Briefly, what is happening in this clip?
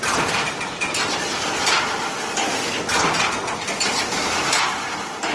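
Automatic hinge joint field fence machine running.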